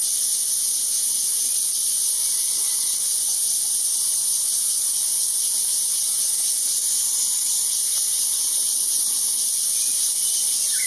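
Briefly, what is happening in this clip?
Steady, high-pitched drone of an insect chorus that runs on without a break.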